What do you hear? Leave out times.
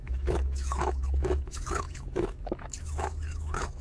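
Hard ice being bitten and chewed up close to the microphone: a dense, continuous run of sharp crunches, with some scraping of ice cubes in the bowl as more is picked out.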